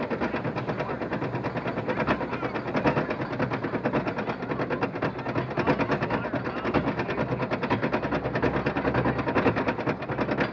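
Arrow mine-train coaster climbing a chain lift hill: a rapid, steady clacking from the lift chain and the anti-rollback dogs under the cars.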